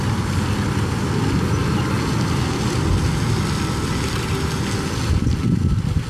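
Wind buffeting the camera microphone, a steady low rumble with stronger gusts about five seconds in.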